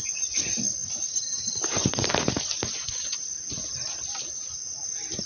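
Footsteps on wet, muddy ground, with a cluster of sharper knocks about two seconds in, over a steady high-pitched insect hiss.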